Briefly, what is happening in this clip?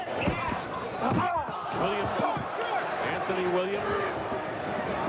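Basketball being dribbled and bounced on a hardwood court, with the arena crowd's voices throughout.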